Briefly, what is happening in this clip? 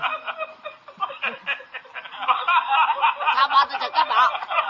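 High-pitched, rapid laughter in quick repeated pulses.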